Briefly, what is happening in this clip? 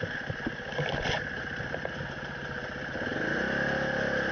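Dirt bike engine running along a rocky single-track trail, the revs rising and falling again and again as the rider works the throttle over rocks and turns.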